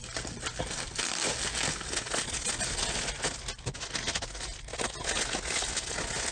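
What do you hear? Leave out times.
Plastic packaging wrap crinkling and rustling as it is cut with scissors and pulled open.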